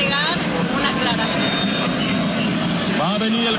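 Football stadium crowd: a steady din of spectators in the stands, with voices and a wavering vocal line rising out of it near the start and again near the end.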